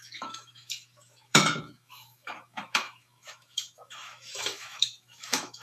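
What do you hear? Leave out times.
Wet eating sounds from a boiled fertilized duck egg (balut) being eaten from a small bowl.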